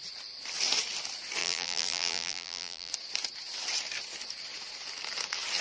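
Dry leaf litter rustling and crackling in irregular spurts as hands reach through it and pull up a mushroom, over a steady high-pitched insect drone.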